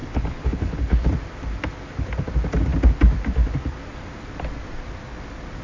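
Typing on a computer keyboard: an irregular run of keystrokes, each with a dull low knock, stopping about four and a half seconds in.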